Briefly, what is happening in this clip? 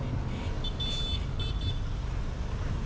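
Trailer truck's diesel engine running under way, a steady low rumble heard from inside the cab.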